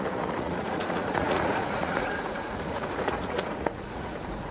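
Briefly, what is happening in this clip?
Mongoose Tyax mountain bike rolling fast down a rutted dirt track.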